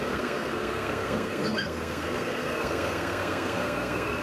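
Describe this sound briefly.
New Holland TL100 tractor's diesel engine running steadily close by while its front-end loader works.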